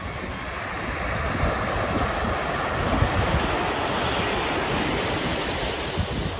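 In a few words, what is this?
waves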